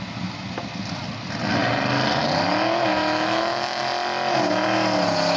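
Twin-turbo Ford Mustang GT's two-valve V8 held at high revs with the rear tyres spinning in a burnout. The engine note comes in loud about a second in, holds steady with a slight waver and a hiss on top, and cuts off sharply near the end.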